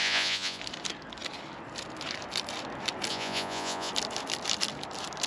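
Reflective foil bubble insulation crinkling and crackling as it is pressed against a car window and snipped along its edge with scissors, in many short crackles.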